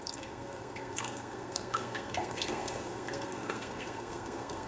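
A spoon stirring a pot of broth and dumplings, with scattered light clicks and small liquid sounds as cornstarch slurry is trickled in, over a steady low hum.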